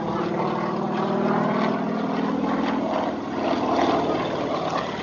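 Yak-52's nine-cylinder radial piston engine and propeller droning overhead as the plane flies, its pitch and loudness rising and falling.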